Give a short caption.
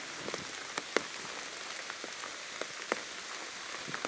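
Steady rain falling, with irregular sharp taps of drops landing close by.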